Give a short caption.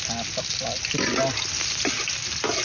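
Chopped garlic and shallots sizzling in hot oil in a steel wok.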